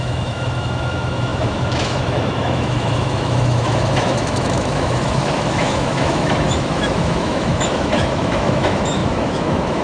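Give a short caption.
CTA 'L' rapid transit train running over an elevated steel structure, with a steady rumble of wheels on rail and steel.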